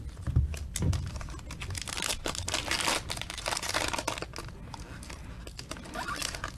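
A 2020 Contenders Football hobby pack's foil wrapper being torn open and crinkled. The tearing is loudest from about two to four seconds in, with softer crinkling near the end as the cards come out.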